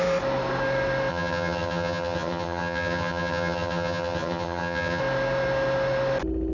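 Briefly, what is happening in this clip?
Steady machine-like hum and hiss with a held tone, edited in blocks.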